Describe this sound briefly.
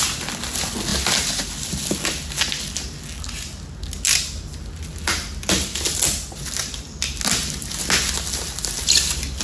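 Bubble wrap and plastic film crinkling and rustling as they are pulled open off a box, with irregular sharp crackles.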